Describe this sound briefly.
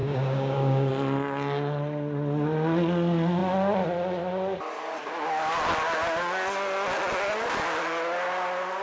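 Skoda Fabia WRC rally car's turbocharged four-cylinder engine at full race pace. The revs drop as it brakes and downshifts for corners and climb again as it accelerates out, over and over.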